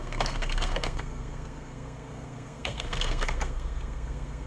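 Typing on a computer keyboard: a quick run of keystrokes at the start, then a second run about three seconds in.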